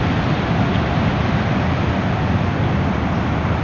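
Steady low background noise with a hiss and a low rumble, with no distinct sound events.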